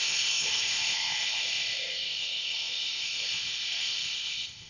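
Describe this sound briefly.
A loud, steady, high-pitched rasping drone.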